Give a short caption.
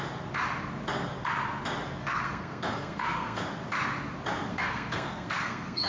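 Table tennis rally.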